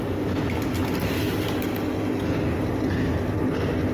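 Jaggery syrup simmering in an aluminium kadhai, a soft, steady bubbling hiss, as soaked pickled lemon pieces slide wetly into it.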